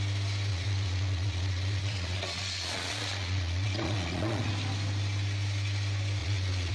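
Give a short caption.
Tablet-counting sachet packing machine running: a steady low electrical hum.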